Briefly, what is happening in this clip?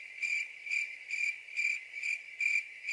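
Cricket chirping.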